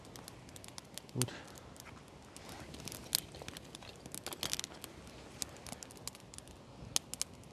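Small wood fire of stacked kindling burning with irregular crackles and sharp pops, busiest around the middle, while pieces of wood are laid onto the burning stack by hand.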